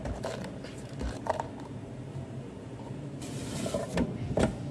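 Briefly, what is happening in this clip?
Plastic dome lids are snapped onto two plastic cups of iced americano with a few sharp clicks. Later come a brief rustle and two knocks as a plastic blender jar is handled and its lid is fitted. A steady low hum runs underneath.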